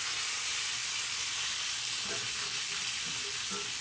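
Turkey wings sizzling steadily as they brown in a hot cast-iron skillet.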